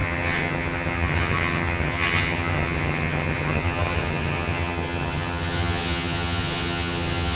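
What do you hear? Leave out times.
Steady workshop hum with a faint constant tone underneath, and a few light clinks from work under a car raised on a lift.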